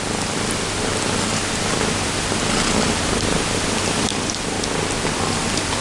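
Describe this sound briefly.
Siamese cat purring steadily up close while it sucks on a terry-cloth bathrobe.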